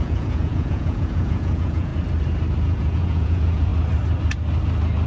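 A motor boat's engine running steadily under way, a constant low drone. A single sharp click about four and a half seconds in.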